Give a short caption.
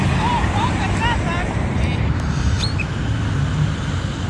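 Parking-lot traffic: cars and a pickup truck driving past with a steady low engine and tyre rumble.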